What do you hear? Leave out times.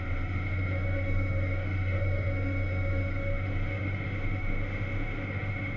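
Volvo L70 wheel loader's diesel engine heard from inside the cab, running steadily under load while pushing snow.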